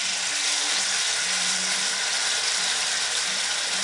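Beef topside joint searing in hot rapeseed oil in a frying pan: the sizzling starts suddenly as the meat goes into the oil and then holds steady.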